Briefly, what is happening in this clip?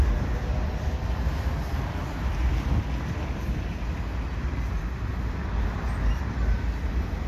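Freight train passing close by.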